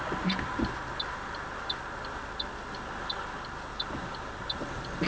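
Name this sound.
turn signal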